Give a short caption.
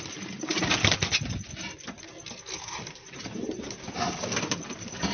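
Domestic pigeons cooing in a loft.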